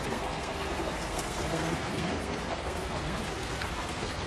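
Steady rain falling, an even hiss of drops on wet pavement and lawn.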